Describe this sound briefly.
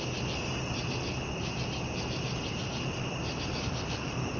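Night insects calling in a continuous chorus.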